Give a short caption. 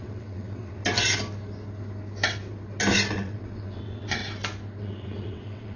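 Steel spatula scraping and clinking against a black iron tawa as cooked theplas are lifted off onto a plate: a handful of short scrapes and clatters.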